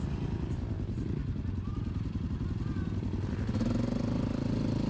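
ATV engine running, its pulsing note stepping up to a higher, steadier pitch about four seconds in as the throttle opens.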